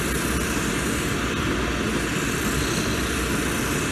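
Shoe-repair finishing machine running steadily while the edge of a cowboy boot's Vibram rubber sole is pressed against its spinning wheel, fine-finishing the sole edge and welt.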